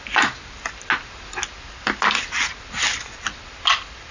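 Clay casino chips clacking and playing cards being swept up off a blackjack table's felt as a losing hand is cleared: a dozen or so short, sharp clicks and scrapes, the loudest about half a second and about two seconds in.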